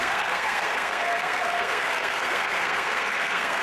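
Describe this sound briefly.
Audience applauding steadily after an a cappella piece ends.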